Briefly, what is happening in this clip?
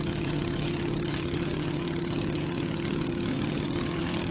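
Large motorcycle engine running while riding, with steady wind rush over the microphone.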